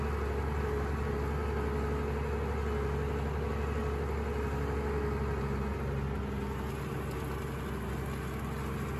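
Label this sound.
tractor engine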